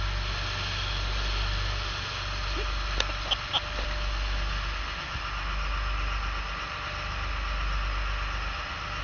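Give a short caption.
Motorboat running under way: a steady engine hum over rushing wake water.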